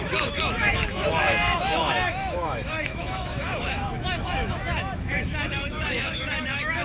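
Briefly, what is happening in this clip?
Several voices shouting and calling out at once during play.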